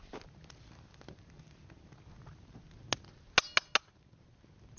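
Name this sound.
campfire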